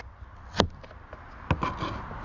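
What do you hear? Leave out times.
Chef's knife chopping carrots on a plastic cutting board.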